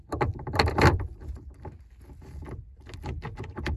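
Toyota Corolla ignition lock cylinder, key inserted, being worked into its steering-column housing: a run of irregular small clicks and rattles of the key, keyring and plastic trim, loudest about a second in.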